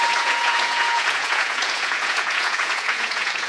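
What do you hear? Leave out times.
Audience applauding steadily.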